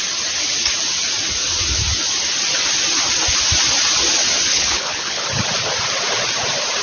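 Steady, even outdoor background hiss, strongest in the high register, with a faint click about half a second in and a few soft low knocks.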